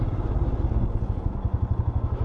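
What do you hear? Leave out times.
Royal Enfield Himalayan's single-cylinder engine running under way, its exhaust pulsing evenly.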